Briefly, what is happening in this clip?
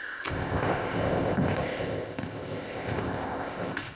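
Skateboard wheels rolling over concrete and plywood ramps, with repeated sharp clacks of the board popping and landing.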